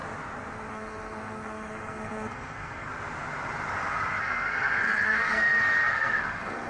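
Prussian P 8 steam locomotive 38 2267 heard from a distance, working slowly up a grade with its train under heavy smoke, a steady rumble and hiss. About four seconds in a louder sound swells with a high whine that rises, holds and fades before the end.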